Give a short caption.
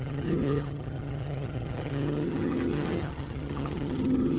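Dirt bike engine being ridden hard, the revs rising and falling again and again.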